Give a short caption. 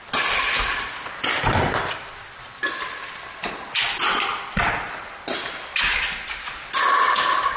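Badminton rally.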